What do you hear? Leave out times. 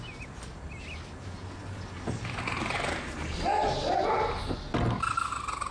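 Raccoon kit crying out with short, wavering, whinny-like calls.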